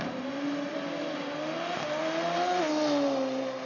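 Turbocharged Toyota 3RZ 2.7-litre four-cylinder drag car launching and pulling hard at full throttle down the strip. Its engine note climbs in pitch, then drops about three seconds in.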